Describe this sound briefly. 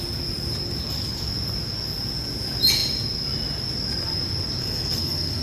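A steady, high-pitched insect drone holding one unchanging tone, over a low rumble.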